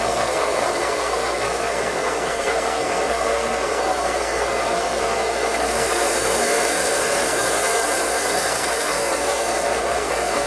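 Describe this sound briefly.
Electric shop grinder running steadily.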